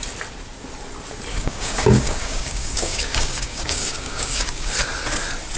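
A cloth wet with isopropyl alcohol rubbing over a MacBook's glass screen in quick, repeated scuffing strokes, wiping off the loosened remains of the anti-glare coating. A single knock comes about two seconds in, as the wiping starts.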